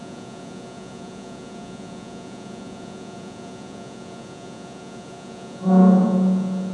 Strangely creepy industrial sound
Industrial sound, very horn like and creepy. A haunted radiator.
haunting, acoustic, vibrating, pipe, Industrial, container